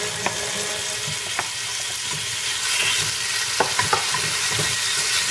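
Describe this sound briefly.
Raw chicken pieces sizzling in a little olive oil in a nonstick frying pan, stirred and turned with a wooden spatula, with scattered knocks of the spatula against the pan.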